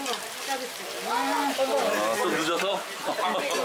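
Mostly speech, over a steady sizzle from a hot pan of meat and tripe cooking on a gas burner.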